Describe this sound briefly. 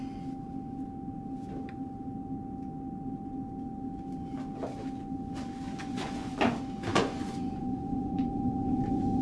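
Bathroom sink tap running, the water rushing steadily.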